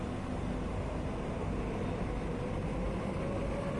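Madrid Metro train at the platform starting to pull away: a steady rumble with a motor whine that slowly rises in pitch from about halfway through as it gathers speed.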